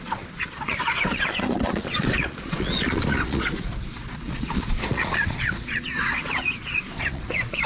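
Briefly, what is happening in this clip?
Cornish cross meat chickens clucking and peeping continuously inside a chicken tractor while the wooden pen is dragged over grass, with a few sharp knocks from the frame.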